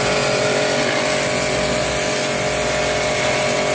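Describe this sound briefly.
Electric Kärcher K4 Full Control pressure washer running, its motor and pump humming steadily under the hiss of the water jet striking terracotta nest bowls.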